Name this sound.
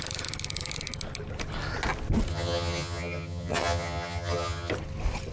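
boat motor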